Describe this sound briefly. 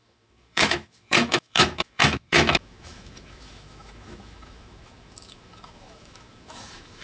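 A thin plastic sheet being handled.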